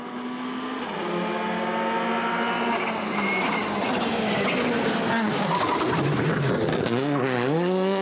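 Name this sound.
rally car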